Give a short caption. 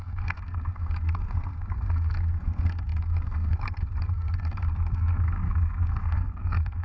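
Mountain bike ridden fast over a leaf-covered dirt trail: a steady wind rumble on the microphone with frequent sharp clicks and rattles from the bike and its tyres going over bumps.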